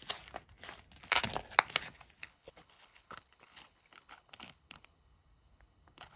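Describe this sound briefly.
Plastic and foil MRE ration pouches and the outer MRE bag crinkling and rustling as they are handled, in scattered bursts.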